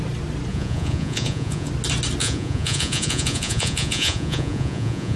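A cat clawing and biting at a feather toy on a mat: irregular runs of quick, scratchy clicks, densest about two to four seconds in, over a steady low hum.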